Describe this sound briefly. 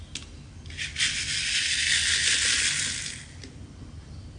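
Round resin diamond-painting drills rattling in a plastic sorting tray as it is handled.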